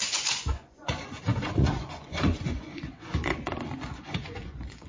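Wire strippers working on speaker wire ends at a plastic speaker housing: a quick run of sharp clicks at the start, then scattered small clicks and taps of the tool and plastic being handled.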